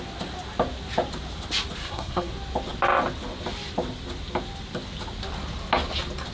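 Knife chopping red chilies on a wooden cutting board: irregular sharp knocks a few times a second, with one louder clatter about two and a half seconds in.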